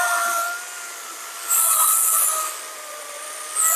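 SKIL 40V brushless cordless chainsaw cutting through a mesquite log, its motor whine sagging slowly in pitch under load. Louder bursts of cutting noise come twice, about two seconds in and near the end.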